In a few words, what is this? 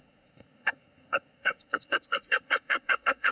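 chukar partridge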